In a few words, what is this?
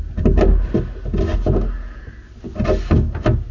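power cord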